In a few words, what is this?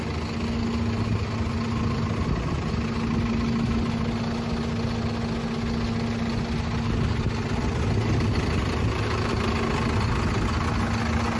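truck engine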